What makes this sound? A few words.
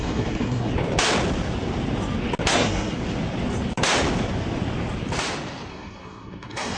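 naval gun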